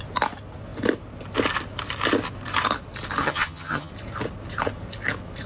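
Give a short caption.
Thin slabs of hard ice being bitten and chewed.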